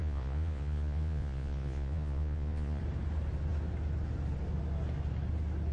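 Steady low engine rumble of a boat running, unchanging throughout, with a faint hiss of wind or water over it.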